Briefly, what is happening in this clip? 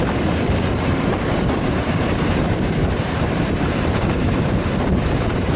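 Wind buffeting the microphone over steady road and engine noise from driving close behind a bus.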